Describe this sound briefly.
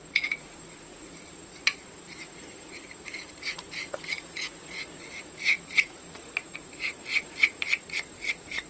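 Small metal parts of a Stanley No. 113 compass plane clicking as its mechanism is worked by hand: a few scattered clicks.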